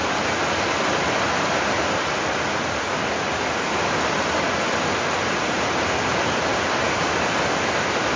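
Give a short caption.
Heavy rain falling steadily on garden trees and plants: a dense, even hiss with no lulls.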